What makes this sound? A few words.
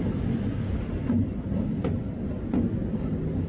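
fireworks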